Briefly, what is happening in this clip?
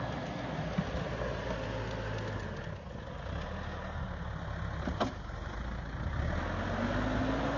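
Diesel engine of a Caterpillar backhoe loader running under load as it pushes snow with its front bucket.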